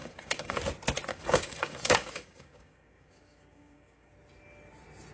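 Statue wing piece clicking and knocking against the figure as it is fitted on: a quick run of sharp clicks over the first two seconds or so, the loudest two about one and a half and two seconds in.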